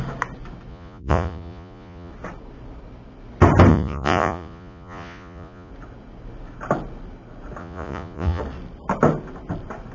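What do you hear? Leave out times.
Scattered knocks and thunks of hands moving parts and tools about a ribbed sheet-metal truck bed.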